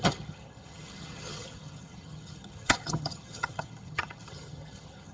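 A few short, light clicks and knocks as the engine's oil filler cap is gripped and twisted off, the sharpest about three seconds in, with smaller ones over the next second.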